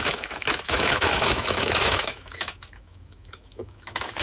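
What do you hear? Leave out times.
Clear plastic packaging crinkling and tearing as it is opened and handled by hand, in irregular bursts with short pauses.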